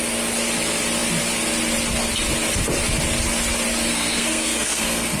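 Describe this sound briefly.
Steady machine hum with an even hiss, like a motor running, with a couple of short knocks.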